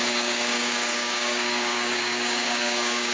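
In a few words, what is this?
vacuum cleaner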